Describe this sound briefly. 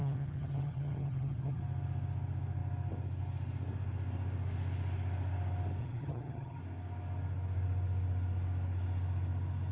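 EMD SD39 diesel-electric locomotive's 12-cylinder turbocharged engine running steadily under power as the freight train approaches, a deep low drone with fainter higher tones.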